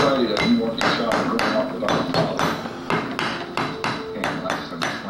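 Rubber mallet tapping the cylinder of a Honda CR85 two-stroke engine down over its dowels onto the crankcase: a steady run of short, sharp taps, about four a second, each with a brief ring.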